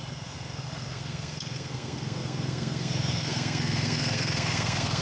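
A motor vehicle's engine running with a low, fast-pulsing hum, growing louder about halfway through and peaking near the end as the vehicle passes close by.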